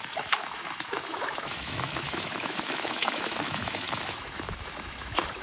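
Light rain falling: a soft, steady patter of drops with a few louder drips.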